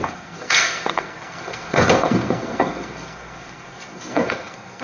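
Several sharp clicks and knocks with rustling in between, the loudest under a second in, as a seatbelt is worked through its slot in a car's rear package shelf.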